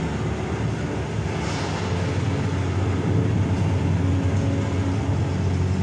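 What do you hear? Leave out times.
Loud, steady, low rumbling noise from the soundtrack of the projection show.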